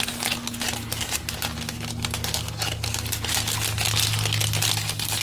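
Foil trading-card pack wrapper crinkling and crackling in the hands while paper cards slide and shuffle against each other, a dense patter of quick ticks. A steady low hum runs underneath.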